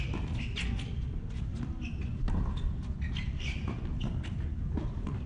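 Tennis rally: a racket striking the ball twice with sharp pops, about two seconds in and again near the end, between fainter ball bounces and footsteps on the hard court.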